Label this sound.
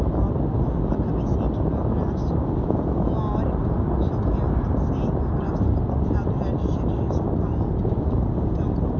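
car interior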